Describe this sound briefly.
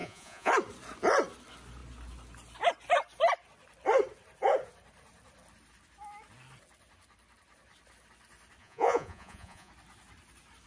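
Dogs barking.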